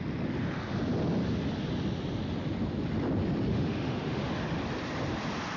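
Strong wind buffeting the microphone, over waves breaking and washing up a pebble beach.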